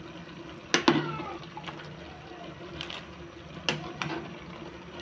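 A cooking utensil clinks and knocks against a metal pot a few times as egg noodles and vegetables are tossed together, with short high squeaks falling in pitch about a second in and near the end.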